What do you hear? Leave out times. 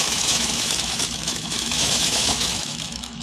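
Thin plastic bag crinkling and rustling as a hand pulls it open inside a takeout food box.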